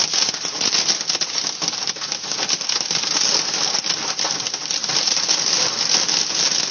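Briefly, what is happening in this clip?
Hailstones hitting a vehicle's roof and windshield, heard from inside the cabin: a loud, dense, unbroken clatter of small impacts.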